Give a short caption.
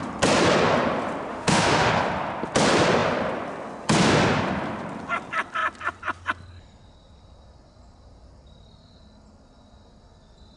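Big-bore Smith & Wesson magnum revolver shots, each a sharp crack trailing off in a long echo.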